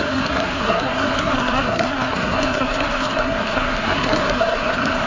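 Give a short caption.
Car driving at motorway speed on a wet road, heard inside the cabin: steady engine and tyre noise with a steady two-note hum and frequent light, irregular ticks.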